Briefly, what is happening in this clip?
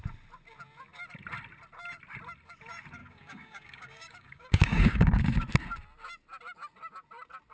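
Canada goose honking over and over in short, rapid calls.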